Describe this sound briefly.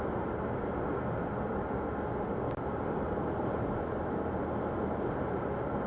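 Steady engine and road noise heard inside the cabin of a 2009 Daihatsu Move kei car (660 cc three-cylinder) while it is driven, picked up by the dashcam's microphone.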